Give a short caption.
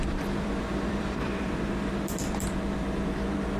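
Computer keyboard keys pressed a handful of separate times.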